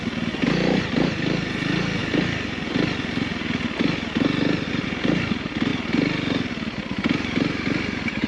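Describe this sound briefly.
Honda CRF300L's single-cylinder four-stroke engine running at low speed over rough, rocky ground, the note rising and falling with the throttle.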